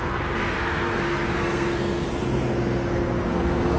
Sound effects > Vehicles
Sun Dec 21 2025 (16)
car, highway, road